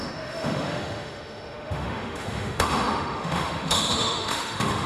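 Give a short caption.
Handball rally in an enclosed wall court: several sharp smacks of the ball struck by hand and hitting the walls, echoing in the court, with sneakers squeaking on the hardwood floor between hits.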